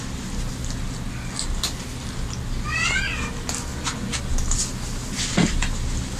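Eating by hand: paratha torn and picked from a glass plate, with scattered soft clicks and one sharper knock about five and a half seconds in. About two and a half seconds in, a brief high animal call of a few quick rising notes.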